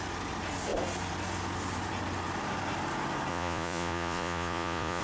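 Caterpillar D8T bulldozer's diesel engine idling steadily, with one sharp knock about half a second in.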